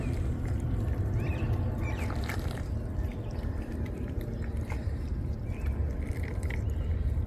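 Several cats eating chunks of wet cat food in gravy from dishes, with wet chewing, lapping and smacking sounds.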